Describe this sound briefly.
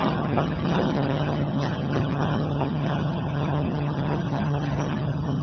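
Freight trains on the line.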